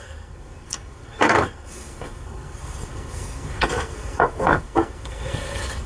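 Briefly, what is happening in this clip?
Plastic nozzle parts of a boilie bait gun being unscrewed and handled on a worktop to clear out leftover bait paste: a series of short clicks, knocks and rubbing.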